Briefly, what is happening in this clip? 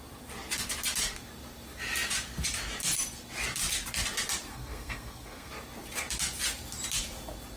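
Dog claws clicking and tapping on a laminate floor as a golden retriever paws at and steps around a puppy, in several short bursts of sharp clicks.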